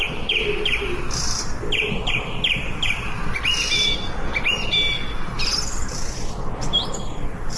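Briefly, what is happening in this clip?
Several songbirds chirping and singing in overlapping short, repeated calls, mixed as 8D audio that pans around the listener.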